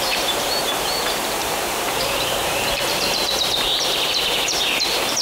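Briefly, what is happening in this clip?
Black woodpecker chiselling a nest cavity into a pine trunk.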